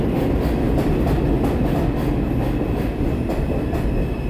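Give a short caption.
New York City Subway ② train pulling into an elevated station: a rumble that builds as the cars come alongside, with a dense clatter of wheel clicks over the rail joints. The clicks thin out as the train brakes to a stop.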